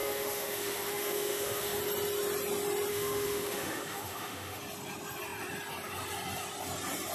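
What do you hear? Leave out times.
Case sugarcane harvester and Mahindra Arjun tractor running together while the harvester cuts standing cane.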